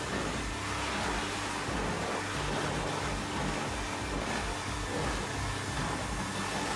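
Build-A-Bear stuffing machine's blower running steadily, blowing fluff through the nozzle into a teddy bear while its foot pedal is held down.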